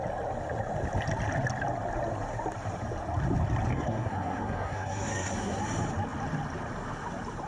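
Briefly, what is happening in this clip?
Muffled underwater noise picked up by a camera in a dive housing: a steady low rumble that swells a few times.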